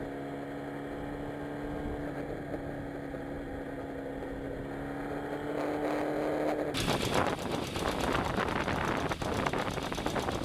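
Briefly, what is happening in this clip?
Yamaha FZR1000 inline-four motorcycle engine running at steady cruising speed, its pitch shifting a couple of times as the throttle changes.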